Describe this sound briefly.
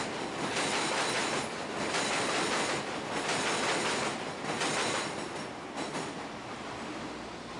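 Kawasaki R188 subway train arriving at an elevated platform.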